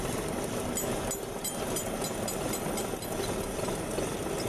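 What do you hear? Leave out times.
Milling machine's face mill cutting across a metal block in a vise.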